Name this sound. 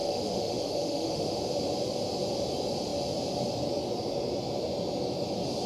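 loudspeaker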